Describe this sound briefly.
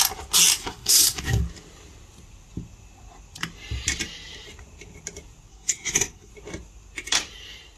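Ratchet spanner clicking as flange bolts are tightened on a turbocharger.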